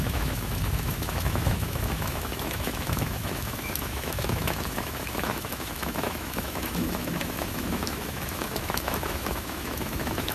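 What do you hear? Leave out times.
Steady rain falling.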